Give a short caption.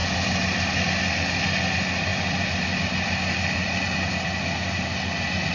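Kartar 4000 combine harvester running steadily while harvesting, its engine and machinery giving a constant low hum. The sound slowly fades as the machine moves away.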